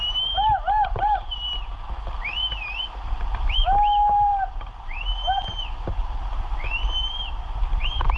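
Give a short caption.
Steady rush of a waterfall.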